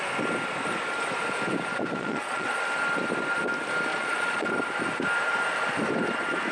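Boeing 757-200 on landing approach, its Rolls-Royce RB211 turbofans running with a steady whine over a broad jet roar, with irregular low rumbling underneath.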